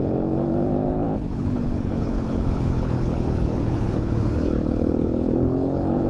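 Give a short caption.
Enduro motorcycle engine being ridden hard, its pitch climbing and falling back several times as the throttle opens and closes and the gears change, with some clatter over the rough ground.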